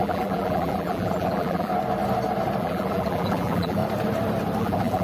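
Tractor running with its PTO shaft turning a rotavator's gearbox at about 540 rpm: a steady mechanical drone with a held whine in it.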